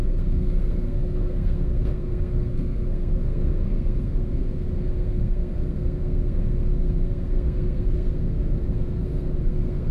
Tze-Chiang Limited Express, to Tainan station
North District, Tainan City, Taiwan, 3 September 2014